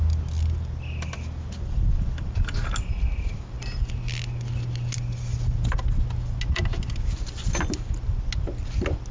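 Irregular metallic clinks and rattles of hand tools being handled, growing busier in the second half, over a low steady hum.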